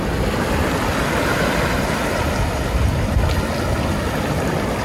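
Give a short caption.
Small waves washing in over lava rocks and sand at the water's edge, over a steady low rumble of surf.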